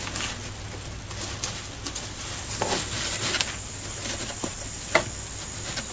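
Steady electrical buzz of a hot glue pot, with soft rustling and small clicks as ribbon and artificial pine are handled and a pipe cleaner is twisted into a bow, one click a little sharper near the end.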